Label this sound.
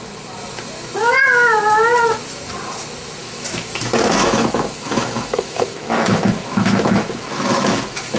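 cat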